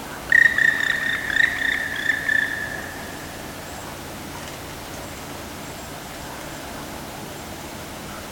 Vyžuonos, Lithuania, black woodpecker
the clearings...lonely black woodpecker